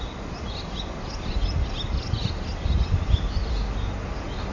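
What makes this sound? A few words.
bird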